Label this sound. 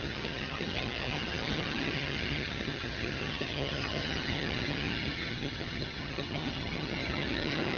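steam train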